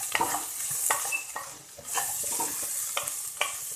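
Wooden spoon stirring spiced diced potatoes and French beans in a steel pressure cooker, with a series of short scrapes and clicks against the pot. Under it, a low sizzle of the oil frying the spices on a low flame.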